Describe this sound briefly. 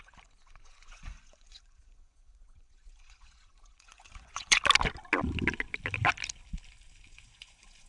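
Underwater sound picked up by a spearfisher's camera.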